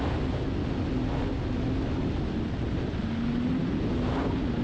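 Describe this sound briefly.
Taiga Nomad electric snowmobile riding at speed, with heavy wind buffeting the microphone.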